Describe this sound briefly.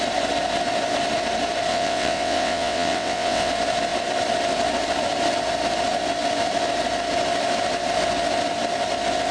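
CNC lathe turning a steel mower axle under flood coolant: the spindle runs and the tool cuts steadily, with a strong steady whine over a hiss of coolant spray.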